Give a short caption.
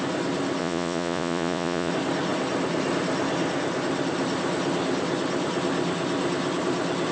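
Vapor blasting cabinet in use: a steady, loud hiss of the blast gun spraying a water-and-abrasive slurry at about 60 PSI onto a brake caliper bracket, with a steady hum underneath.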